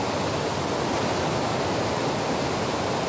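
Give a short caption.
Vazhachal waterfall in spate, brown floodwater rushing over rocks in a strong flow: a loud, steady noise of white water.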